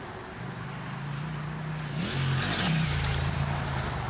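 Husqvarna Norden 901's 889 cc two-cylinder engine pulling as the motorcycle rides past. Its pitch rises just after two seconds in, dips briefly, then climbs again, and it is loudest about three seconds in as the bike passes close.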